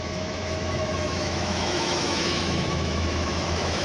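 Class 800 IET bi-mode train pulling away under its underfloor diesel engines: a steady low engine drone with a few faint whining tones over rolling wheel and rail noise.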